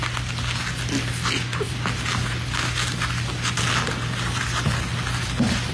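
Young puppies shifting about on their bedding: scattered soft rustles and small clicks over a steady low hum.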